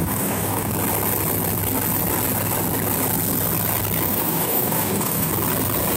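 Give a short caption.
Light aircraft's propeller engine heard inside the cockpit in cruising flight: a loud, steady drone that holds even through a banking turn.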